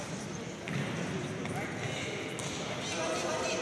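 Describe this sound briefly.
Futsal ball being kicked and bouncing on a wooden sports-hall floor, with players' indistinct shouts and calls carrying through the hall at several points.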